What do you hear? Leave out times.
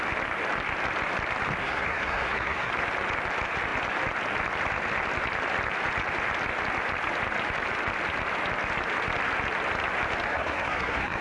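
Theatre audience applauding steadily, a dense, even clapping that does not let up.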